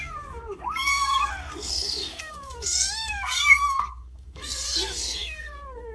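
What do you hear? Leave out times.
Young kittens meowing over and over.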